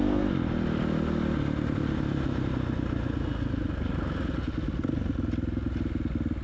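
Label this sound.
motorcycle engine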